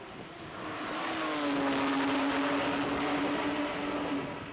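Porsche 911 GT3 RS flat-six at high revs as the car passes at speed down the straight. It grows loud as it comes on, and its pitch drops as it goes by.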